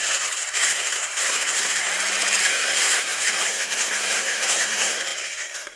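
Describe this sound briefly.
Hand blender with a whisk attachment whisking egg, mayonnaise and sugar batter in a plastic bowl. After a few handling clicks.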